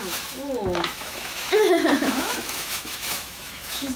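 Wordless excited vocal exclamations from women, short pitched sounds that bend up and down, the loudest about halfway in, over light rustling of tissue paper pulled from a gift bag.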